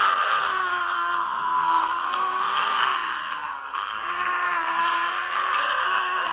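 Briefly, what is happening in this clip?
An actor screaming as a possessed, monster-faced character.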